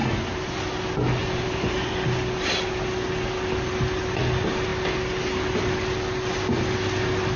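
Wooden spatula stirring teriyaki sauce in a stainless steel pan over a steady sizzling simmer, with a few light knocks of the spatula against the pan at irregular intervals. A faint steady hum runs underneath.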